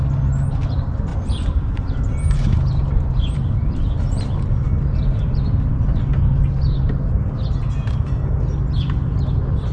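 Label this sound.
bird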